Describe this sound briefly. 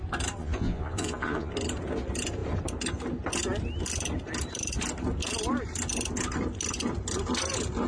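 Ratchet tie-down being cranked to secure a load on a flatbed trailer.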